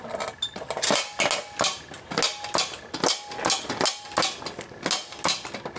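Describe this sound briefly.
Two robots built from old printers, driven by printer motors and plastic gears, whirring and grinding as they push against each other, with many sharp clacks and knocks of sheet metal and plastic. The clacks come in quick runs throughout, with longer stretches of steadier grinding in between.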